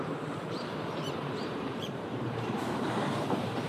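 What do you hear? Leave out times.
Steady outdoor background rumble and hiss.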